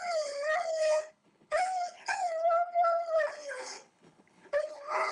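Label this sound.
dog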